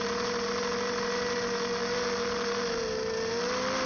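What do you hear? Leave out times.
Quadcopter's brushless motors and propellers whining loudly and continuously, close to the onboard camera's microphone, the pitch wavering up and down as the throttle changes in flight.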